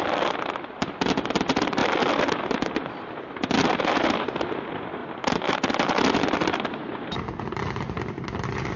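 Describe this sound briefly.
Fireworks display: shells bursting in rapid, overlapping bangs with crackle.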